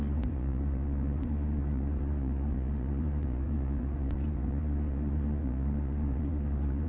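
Steady low background hum, with a few faint clicks in the first half.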